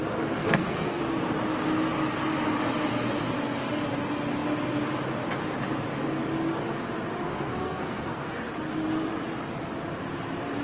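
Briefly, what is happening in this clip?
Steady street traffic noise with a low hum of passing vehicles.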